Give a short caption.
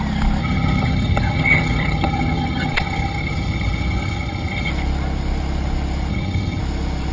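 Off-road Jeep's engine idling steadily.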